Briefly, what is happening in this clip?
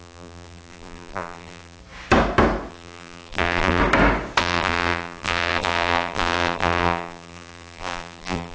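A mallet knocking a wooden rail down onto its dowels to seat a dry-fitted frame joint. A few scattered taps come first.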